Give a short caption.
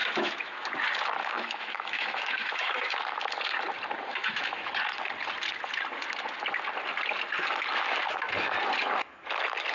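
Water splashing and sloshing.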